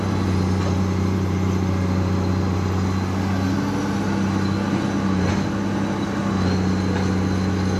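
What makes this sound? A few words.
excavator engine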